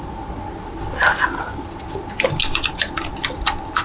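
Small clicks and taps from the hard parts of a sixth-scale die-cast and plastic action figure as its removable chest plate is fitted back on by hand: a few about a second in, then a quicker run of clicks in the second half.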